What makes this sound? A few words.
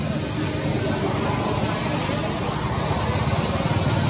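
vehicle engine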